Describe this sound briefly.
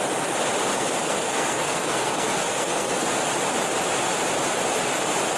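Waterfall cascading over rock ledges into a pool, a steady rush of falling water.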